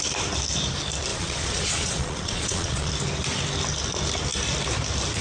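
Scattered light taps and scrabbling of a kitten's paws and a fur-tailed ball toy knocking across a hard tiled floor, a few irregular clicks a second over a steady low hiss.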